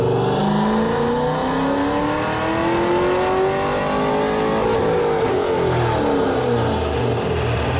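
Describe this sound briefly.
C6 Corvette V8 with long-tube headers running in gear on a chassis dyno.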